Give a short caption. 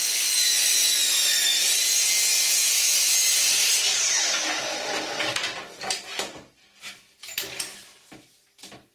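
Makita mitre saw motor starting with a rising whine and cutting through a board.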